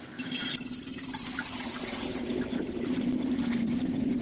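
Apple juice pouring from a plastic jug through a funnel into a 5-litre glass bottle, a steady splashing fill that grows louder as the stream builds.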